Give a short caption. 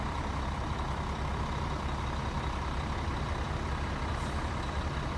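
Mercedes-Benz bus's diesel engine idling steadily, heard at the rear exhaust outlets, with a steady whine over the low engine rumble.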